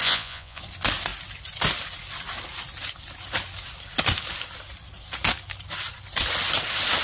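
A blade chopping through vegetation: about five sharp strikes at uneven intervals, with rustling between them.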